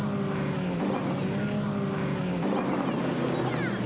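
Off-road race vehicle's engine running steadily at low revs, its pitch wavering slightly.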